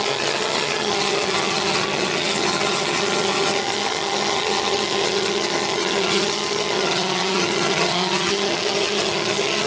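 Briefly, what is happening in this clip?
A chainsaw runs at high revs as it cuts into a maple, its pitch dipping and recovering as the chain bites.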